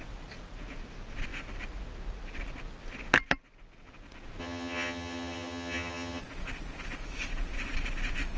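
Hands and clothing scraping and rustling faintly against sandstone during a climb up the rock. About three seconds in come two sharp knocks in quick succession, the loudest sound, as the head-mounted camera bumps the rock face.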